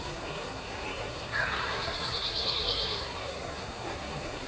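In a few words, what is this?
turkey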